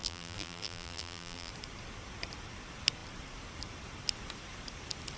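Raindrops striking the camera close by: about a dozen sharp, irregular ticks, one louder about two and a half seconds in, over a faint steady rush of rain-swollen runoff pouring over a concrete spillway.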